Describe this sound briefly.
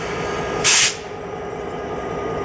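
Diesel-electric locomotive idling at a standstill.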